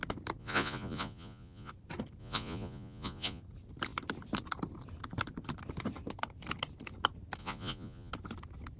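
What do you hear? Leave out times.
Irregular small clicks and taps of fingers handling a Samsung Galaxy Fold 3's internal parts: small covers and connectors being lifted off and set down.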